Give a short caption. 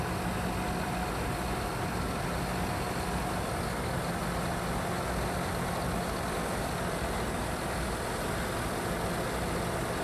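Tractor diesel engines running as tractors drive past on a dirt track.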